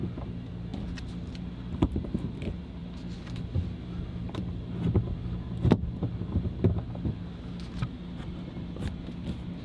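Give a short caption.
Handling sounds of a plastic two-port Ethernet wall plate and its cables being pushed into place against the wall: irregular light taps, clicks and rubs over a steady low hum.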